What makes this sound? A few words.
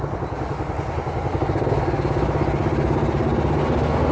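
motorcycle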